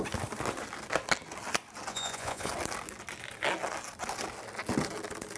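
Latex twisting balloons squeaking and rubbing against each other and the hands as they are twisted, with many irregular sharp clicks and a brief high squeak about two seconds in.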